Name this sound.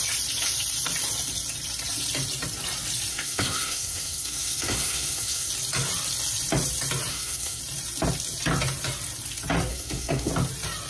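frying pan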